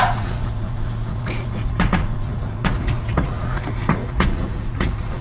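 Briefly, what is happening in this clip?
Chalk writing on a blackboard: faint, scattered taps and short scratches of the chalk against the board, over a steady low electrical hum.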